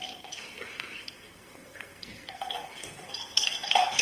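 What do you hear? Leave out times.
Close-up mouth sounds of eating and drinking: sipping a drink through a straw, with swallows and small wet mouth noises.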